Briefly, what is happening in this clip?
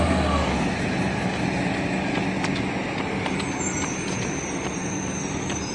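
City bus driving away.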